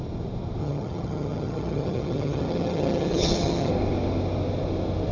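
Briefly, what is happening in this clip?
Intercity coach driving past close by over steady road traffic.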